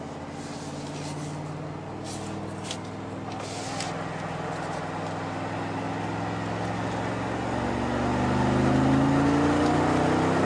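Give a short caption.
Mercedes-AMG G63's twin-turbo V8, heard from inside the cabin, pulling hard with its pitch climbing in steps through upshifts.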